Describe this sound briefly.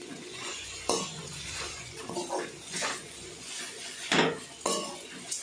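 Slotted metal spatula scraping and knocking against a metal frying pan while sevai is tossed into the fried onion tempering: scattered clinks and scrapes over a steady low hum.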